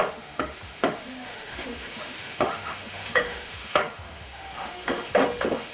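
Onion and garlic sizzling in hot oil in a pot while a wooden spoon stirs them, scraping and knocking against the pot at irregular moments.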